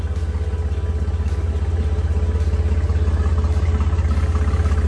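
Freshly rebuilt Mercruiser 4.3-litre MPI V6 marine engine idling steadily at about 655 rpm, with an even, fast pulse.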